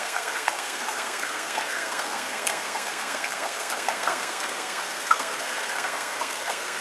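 A horse licking remedies from a hand and working its tongue and lips, a few faint wet clicks scattered over a low steady hiss.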